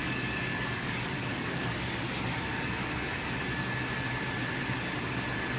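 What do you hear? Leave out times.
Steady drone of workshop machinery running, with a constant high whine and a low hum that do not change.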